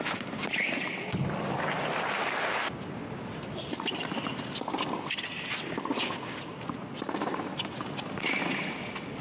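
Tennis ball struck back and forth with racquets in a rally, sharp pops about a second apart. They are framed by crowd applause early on that cuts off abruptly about two and a half seconds in, and a short burst of crowd noise near the end.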